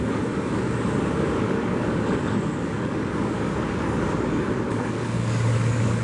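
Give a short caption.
Steady diesel engine hum of a track-laying work train (sleeper gantry and flatcars) running, over a haze of road traffic noise.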